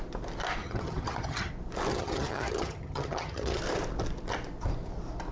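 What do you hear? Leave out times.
Plastic zip-lock bags of LEGO track parts crinkling as they are handled and pushed into a plastic tackle box, with scattered clicks and knocks as the box's plastic trays are folded shut.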